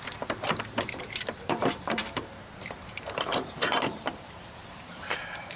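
Keys jangling and metal clinking as the lock on a semi-trailer's rear door latch is worked open, in short spells about one and a half and three and a half seconds in. A low steady hum runs underneath.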